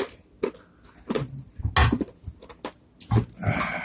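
Someone chewing crunchy crispy pork skin: a run of irregular crisp crunches, the loudest about two seconds in, with a denser crackling stretch near the end.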